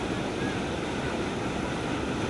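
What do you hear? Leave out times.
Floodwater rushing steadily through the openings between concrete sluice pillars, churning into white water.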